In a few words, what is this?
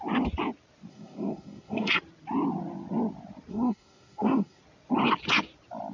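marten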